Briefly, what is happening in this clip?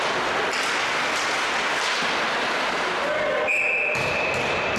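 Ice hockey play in a rink: a steady scrape of skates on the ice, with scattered clacks of sticks and puck.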